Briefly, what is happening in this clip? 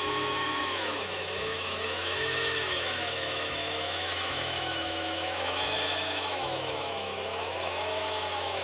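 Water-cooled ring saw cutting through a cinder-block wall, running steadily with a hiss of water spray.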